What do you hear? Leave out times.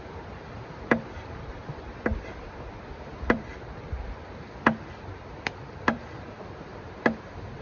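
A knife blade working against a small hand-held block, each stroke giving a sharp click.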